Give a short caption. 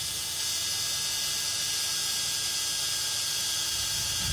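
Cordless drill running steadily under load as it bores through the vehicle's sheet-metal floor, a continuous motor whine with hiss.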